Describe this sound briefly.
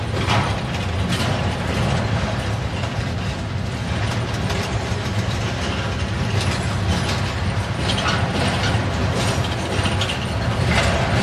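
Freight train of flatcars rolling past.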